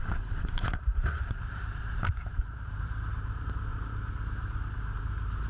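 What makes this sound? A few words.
airplane engine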